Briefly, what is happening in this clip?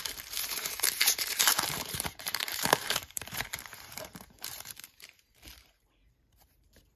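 A trading-card pack wrapper being torn open and crinkled in the hands, with many sharp crackles and rips.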